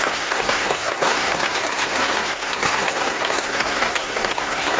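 Audience applauding steadily, the dense clapping of many hands in a theatre hall.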